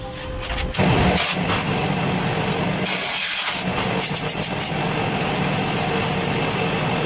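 TIG welding arc on stainless steel pipe: a steady buzzing hiss that sets in about half a second in, turning brighter and hissier near the end.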